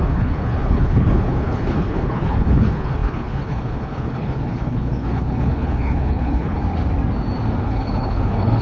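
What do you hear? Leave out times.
Steady street traffic noise from a town road: engines of passing vehicles, including three-wheeler auto-rickshaws, running without a break.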